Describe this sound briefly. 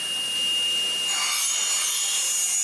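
Promax Falcon CNC aluminium machining centre's spindle-mounted disc cutter notching an aluminium profile at 45 degrees. The spindle first whines with a steady high tone.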